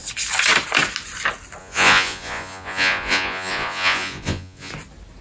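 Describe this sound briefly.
Sheets of paper rustling and sliding on a cutting mat as they are lifted and handled.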